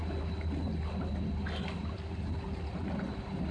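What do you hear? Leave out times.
Outboard motor of a boat pacing the rowers, running steadily with a constant hum and water rushing past.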